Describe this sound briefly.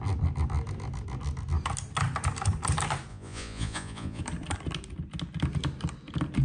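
Fast typing on mechanical gaming keyboards with blue and red switches, an Acer Predator Aethon 500 and an HP Pavilion Gaming Keyboard 800. Dense runs of key clicks are broken by brief pauses.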